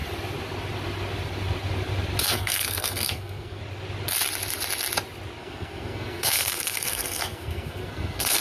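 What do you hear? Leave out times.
Stick arc welding on a steel refrigerant cylinder.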